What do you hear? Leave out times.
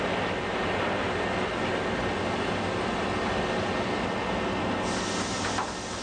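Steady mechanical running noise of a sheet-metal laser cutter's pallet changer moving a pallet into the machine.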